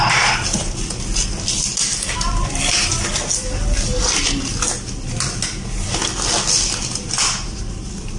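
Thin disposable gloves being pulled from their box and worked onto both hands: an irregular run of short rustles, crinkles and snaps.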